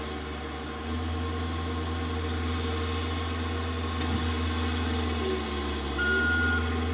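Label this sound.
backup alarm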